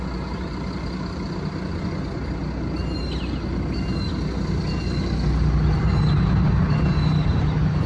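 A truck engine running, a low rumble that grows steadily louder. From about three seconds in, short high chirps come roughly once a second.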